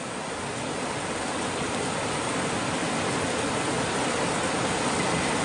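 Steady rushing of a river's current, getting a little louder over the first couple of seconds and then holding even.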